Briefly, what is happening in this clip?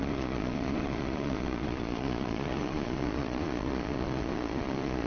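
A Metrobus transit bus idling at a stop, its engine giving a steady hum with a constant drone.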